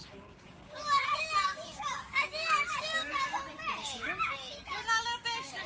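Children's voices: children talking and calling out.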